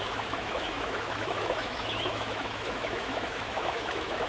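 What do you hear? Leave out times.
Running river water, a steady rushing and trickling that goes on without a break.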